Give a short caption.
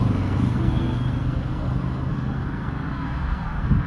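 Indistinct talking over a steady low hum.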